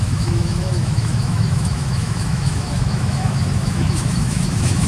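Steady low rumble of outdoor ambience, with faint scattered ticks and no clear monkey calls.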